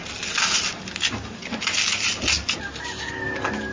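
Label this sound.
onion cutting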